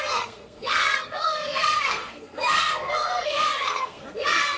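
A group of preschool children shouting a chant in unison, loud and rhythmic, in short bursts about a second apart.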